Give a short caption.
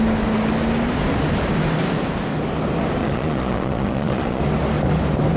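Boat engines running hard through rough surf, with the rush of spray and waves and wind buffeting the microphone.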